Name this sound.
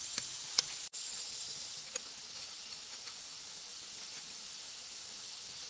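wrench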